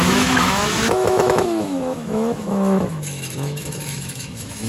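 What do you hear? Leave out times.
Car engines revving hard with tyre squeal during drifting and burnouts.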